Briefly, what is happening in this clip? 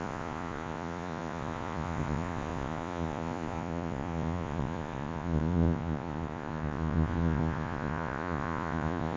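Steady city road traffic noise.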